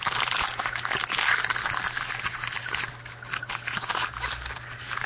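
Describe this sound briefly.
A baseball card pack being torn open and its wrapper crinkled, with cards rustling as they are handled.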